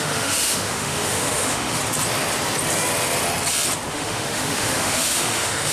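Steady din of a garment factory floor, with many industrial sewing machines running together. Three short bursts of hiss break through it.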